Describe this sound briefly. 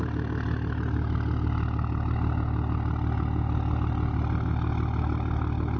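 Straight-piped 5.9 L Cummins inline-six turbodiesel of a 2005 Dodge Ram 2500, running steadily at idle and low speed as the truck creeps through parking manoeuvres.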